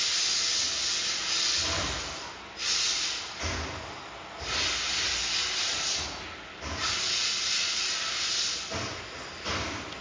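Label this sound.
hiss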